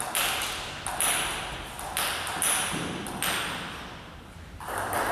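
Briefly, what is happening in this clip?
Table tennis rally.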